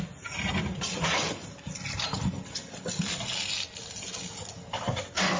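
Caterpillar 320D hydraulic excavator's diesel engine working under load as the bucket digs into and pries up broken concrete slabs, with repeated scraping and knocking of concrete and rubble against the bucket.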